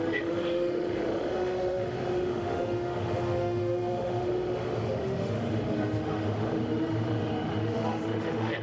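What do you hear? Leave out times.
A pack of dwarf cars, small motorcycle-engined dirt-track race cars, running in formation on the track.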